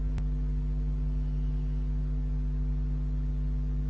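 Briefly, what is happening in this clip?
Steady mains hum.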